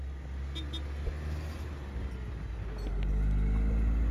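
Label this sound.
diesel engine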